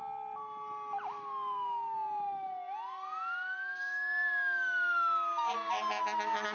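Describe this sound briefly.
Fire apparatus sirens across several quick cuts.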